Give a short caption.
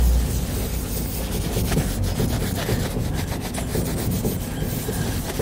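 Microfiber applicator pad scrubbing perforated leather in short, repeated strokes, a faint rubbing.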